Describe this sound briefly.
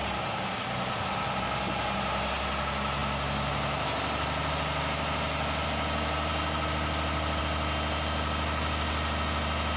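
Cummins ISM 10.8-litre inline-six turbo diesel running at a steady idle, a deep even hum.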